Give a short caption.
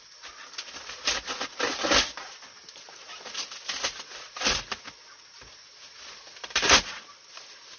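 Dry thatching leaves rustling and crackling in irregular bursts as they are handled and pulled.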